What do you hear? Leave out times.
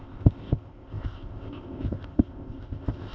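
Wind buffeting an action camera's microphone during a fast ski descent, with the hiss and scrape of skis carving packed snow in repeated surges.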